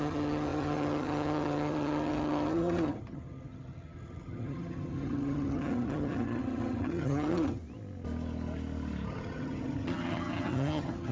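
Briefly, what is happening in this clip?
Can-Am Maverick X3 side-by-side engine running at high revs as its tyres spin in thick, deep mud.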